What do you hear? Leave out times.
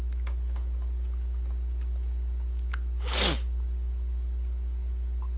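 A man's short wordless vocal sounds.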